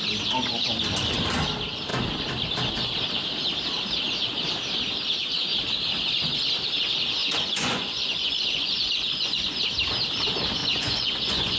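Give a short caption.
A large flock of 8-day-old pullet chicks in cages peeping together in a dense, steady high chorus, with occasional sharp knocks among it.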